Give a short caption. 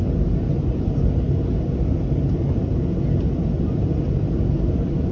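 Steady low rumble of a Boeing 737-800's CFM56-7B turbofan engines and airflow, heard inside the cabin from a seat over the wing, holding an even level throughout.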